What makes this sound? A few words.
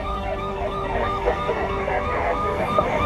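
police siren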